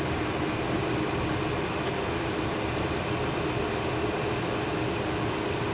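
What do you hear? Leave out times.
Steady flight-deck noise of a Boeing 737-200 climbing out after takeoff: air rushing past the cockpit and the hum of its Pratt & Whitney JT8D engines, unchanging throughout, with a few faint ticks.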